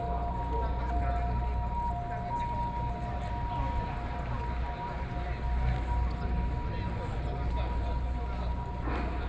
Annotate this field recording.
Protest, University students gathered to protest the government, Occupied Executive Yuan, Binaural recordings